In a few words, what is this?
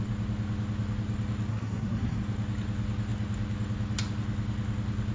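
machine hum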